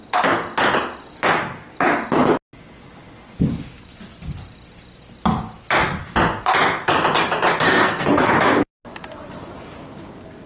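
Table tennis ball ticking sharply off paddles and the table: about five separate clicks, a single duller knock, then a quicker run of clicks lasting about three seconds. Only faint room noise remains for the last two seconds.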